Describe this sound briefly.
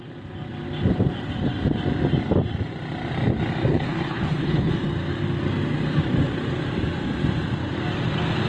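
Small motorcycle engines of motorcycle-sidecar tricycles running steadily while riding in a convoy, heard from a moving vehicle with wind and road noise on the microphone.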